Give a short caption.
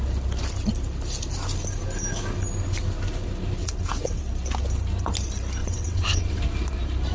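Steady low rumble of wind and handling on the microphone, with a few scattered clicks and light rustles of footsteps in flip-flops on leaf-strewn concrete.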